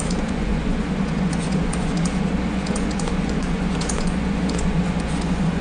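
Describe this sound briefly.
Light, irregular taps and scratches of a stylus writing on a pen tablet, over a steady low hum.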